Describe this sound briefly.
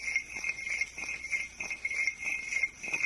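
Small metal bells shaken continuously.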